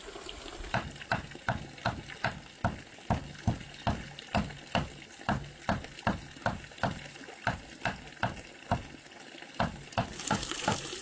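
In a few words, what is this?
cleaver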